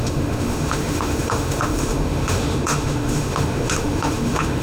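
Metal spoon clicking and scraping against a plastic bowl while stirring a thick garlic butter paste: light, irregular taps about three a second over a faint steady hum.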